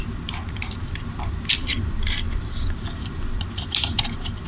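Light clicks and handling noise of a smartphone being fitted into the plastic tray of a VR headset box, with two sharper clicks, one a little under two seconds in and one near the end.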